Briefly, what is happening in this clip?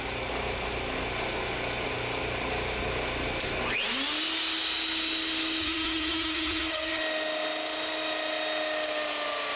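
Homemade router-lathe copier at work.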